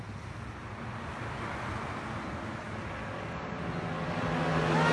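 Highway traffic noise with a truck going by, then an approaching engine growing steadily louder near the end.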